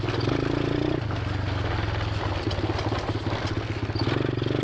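ATV (quad bike) engine running hard at full throttle, with a fast, even firing pulse. Its pitch rises briefly about half a second in and again near the end.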